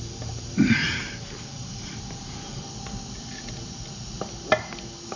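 A person breathing out hard through the nose twice, about half a second in and again near the end, with a few light metallic clicks from parts being handled in between.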